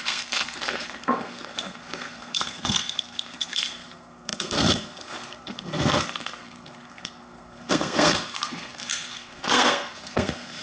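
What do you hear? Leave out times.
Cardboard packaging and plastic wrap being handled while a hydraulic cylinder is unpacked.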